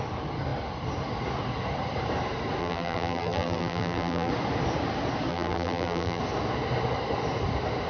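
Train running on the railway tracks beside the street, a steady noise with one short sharp knock near the end.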